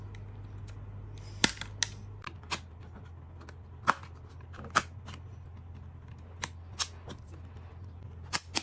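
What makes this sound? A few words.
plastic clips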